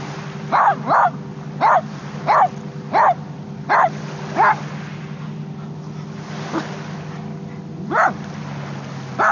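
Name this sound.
dog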